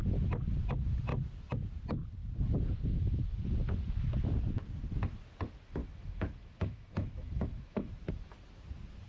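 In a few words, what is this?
hammer, planer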